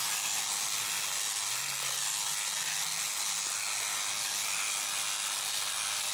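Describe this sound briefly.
Honda HHH 36 AXB cordless battery hedge trimmer running and cutting into a dense hedge, a steady buzzing whine whose pitch wavers as the blades bite into the growth.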